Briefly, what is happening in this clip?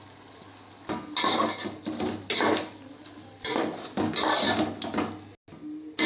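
Metal ladle and slotted spoon scraping and clanking against an aluminium cooking pot while stirring thick curry masala and raw chicken pieces, in bursts of clatter with quieter stretches between.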